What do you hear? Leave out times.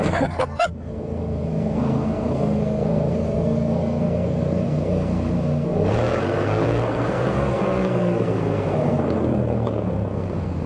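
Yamaha MT-07 parallel-twin engine with an aftermarket M4 exhaust, ridden inside a concrete parking garage. The engine note climbs and falls repeatedly as it is revved and shifted.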